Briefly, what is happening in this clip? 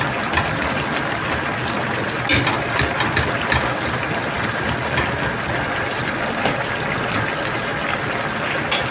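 Coconut-milk vegetable stew simmering in a stainless steel pan with a faint steady bubbling hiss.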